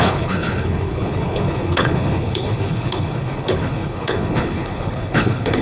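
Light metal-on-metal hammer taps on the compressor's piston and crankcase: five evenly spaced taps about every half second, starting about two seconds in, then three quick taps near the end, as a piston is driven down into its cylinder on a Bock FK40 bus AC compressor.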